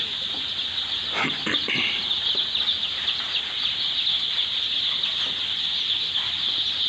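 Steady massed peeping of a large flock of four-day-old chicks in a brooding house, with two short knocks about a second in.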